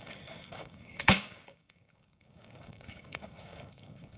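Small brushwood campfire crackling in irregular snaps and pops, with one sharp loud snap about a second in.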